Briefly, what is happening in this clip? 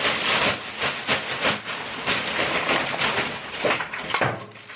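Plastic takeout bag rustling and crinkling as a hand rummages in it and lifts it.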